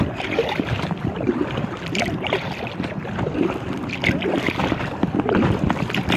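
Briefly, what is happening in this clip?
Choppy lake water splashing and slapping against the hull of an inflatable kayak in irregular splashes, with wind buffeting the microphone.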